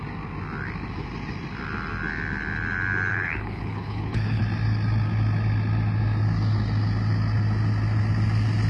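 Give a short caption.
Massey Ferguson 385 tractor's diesel engine running steadily under load as it drives a PTO-powered straw reaper chopping wheat stubble, a constant low drone.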